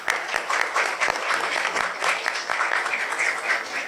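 Applause: steady clapping from several people, with a few loud, sharp claps from nearby standing out during the first three seconds. It cuts off suddenly at the end.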